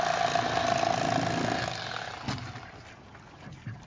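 Electric fillet knife running as it cuts through a striped bass's ribs, a steady motor buzz that fades out about two seconds in.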